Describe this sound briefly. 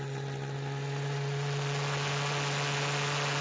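Small pulse jet engine running with a loud, steady buzzing drone at one low pitch with overtones.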